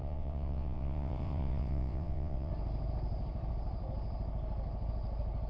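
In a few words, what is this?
motorcycle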